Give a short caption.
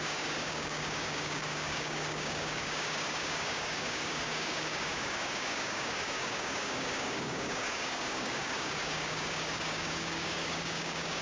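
Super Cub airplane's motor and propeller running in flight, heard through an onboard camera with loud steady wind rush over the microphone. Beneath the rush the motor's hum changes pitch several times as the throttle changes.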